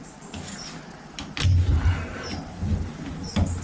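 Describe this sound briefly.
Metal clicks and knocks of a wrench working the cylinder head nuts on a Fordson Major engine as the new head is pulled down.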